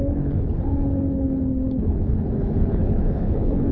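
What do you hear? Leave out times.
Porsche 911 GTS twin-turbocharged 3.0-litre flat-six, heard from inside the cabin at speed on track. The engine pitch climbs as it accelerates and drops back at each upshift. Several times the pitch falls away steadily as the car slows for corners.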